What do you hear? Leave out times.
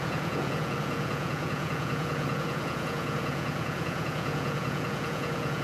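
Ford 5.4L V8 idling steadily, running on falling fuel rail pressure because a faulty fuel pump driver module is not feeding the fuel pump properly; the engine is close to stalling from fuel starvation.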